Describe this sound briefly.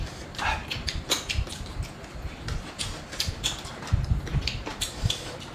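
Two people eating crab and noodles close to the microphone: chewing and mouth sounds, with scattered light clicks and taps of chopsticks and crab shell.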